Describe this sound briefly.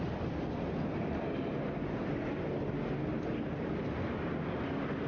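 Loud, steady rumbling of a moving vehicle, even and unbroken throughout.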